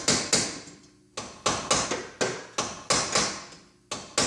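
Ball-peen hammer striking a bolt used as a drift, tapping a Porsche 914 rear wheel bearing out of its hub from the backside by its outer race. A run of sharp metal-on-metal blows comes about three a second, with a short pause about a second in. The bearing is nearly free.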